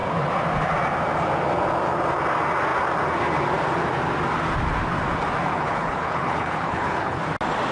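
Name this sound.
jet engine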